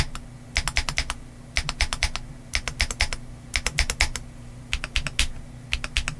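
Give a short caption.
Typing on a WhiteFox Eclipse mechanical keyboard in its high-profile CNC case, with Gateron Milky Yellow linear switches and Cherry-profile dye-sub PBT keycaps.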